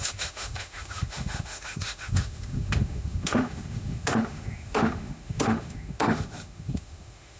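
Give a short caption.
A meat cleaver chopping turtle meat into pieces on a thick wooden chopping block.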